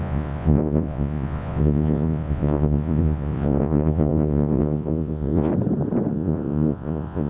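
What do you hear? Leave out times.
Outdoor roadside noise.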